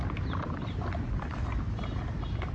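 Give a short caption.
Plastic toy tractors and their soil-loaded trolleys dragged on a string over sand and grit: irregular clicking and crunching of the plastic wheels over a steady low rumble.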